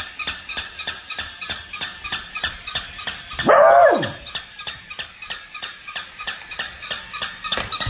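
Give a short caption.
Short dog barks in clusters of one to three.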